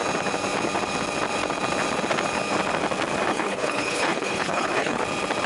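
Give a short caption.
Helicopter in steady flight heard from inside the cabin: the engine and rotor run at a constant pitch, a broad rushing noise with a few steady high whining tones over it.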